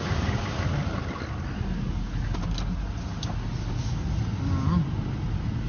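GMC Sierra 2500 plow truck idling with a steady low rumble, warmed up, with a few light clicks and taps in the middle.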